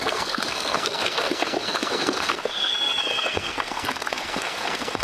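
A herd of black pigs eating wet feed from a trough: dense, continuous slurping, smacking and chewing. A thin steady high tone fades out nearly two and a half seconds in, and a brief high two-note whistle follows just after.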